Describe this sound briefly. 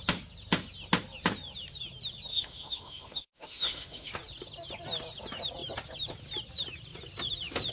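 Chicks peeping over and over in short falling chirps.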